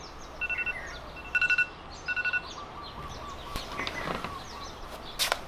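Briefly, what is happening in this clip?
Birds chirping and calling over outdoor background noise.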